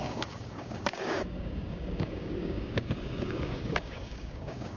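Skateboard wheels rolling on pavement, broken by about five sharp clacks of the board as it is popped and lands, one of them about four seconds in.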